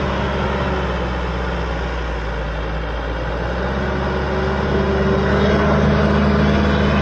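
John Deere 450J crawler dozer's four-cylinder diesel engine running steadily as the machine travels on its tracks, growing louder toward the end as it comes closer.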